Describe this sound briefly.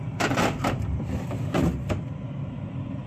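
A stiff plastic-bristled cleaning brush scrubbing the corners of a plastic freezer drawer in quick scraping strokes.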